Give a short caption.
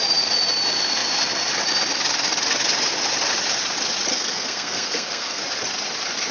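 Train horns sounded by passing trains, with the rumble of each train going by in between.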